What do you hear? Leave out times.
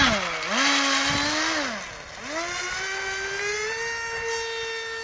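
Radjet 800 RC plane's 2200KV brushless electric motor and propeller whining at takeoff.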